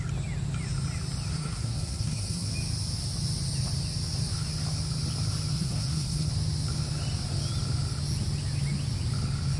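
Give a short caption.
Open-air ambience: a steady low rumble of wind on the microphone with birds chirping.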